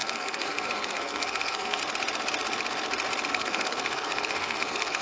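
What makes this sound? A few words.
film projector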